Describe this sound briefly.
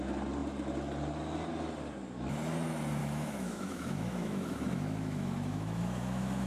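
Engines of modified off-road 4x4s revving up and down in repeated surges as they crawl through deep mud.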